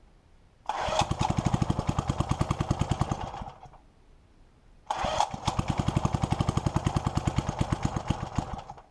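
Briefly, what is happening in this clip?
Old Briggs and Stratton single-cylinder engine on a wheeled string trimmer being started.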